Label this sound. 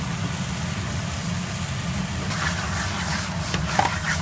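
spoon stirring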